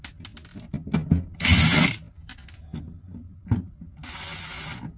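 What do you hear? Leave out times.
Cordless drill-driver running in three short spells, backing screws out of a computer power supply's metal case, with small clicks and knocks of handling between the runs.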